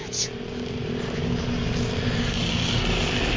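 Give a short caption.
A short falling cry.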